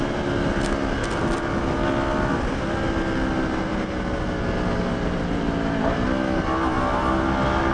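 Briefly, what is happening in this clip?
Kawasaki Ninja 400's parallel-twin engine through a Yoshimura R11 full-system exhaust while riding. The pitch climbs under throttle and drops at each gear change.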